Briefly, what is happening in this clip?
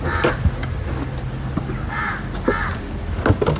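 Plastic basins and a dish knocking as they are handled and set down beside the cooking fire.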